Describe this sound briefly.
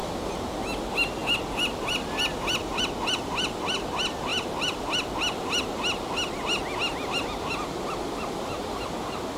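Steady rush of ocean surf.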